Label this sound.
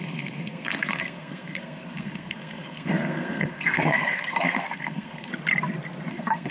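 underwater fish struggle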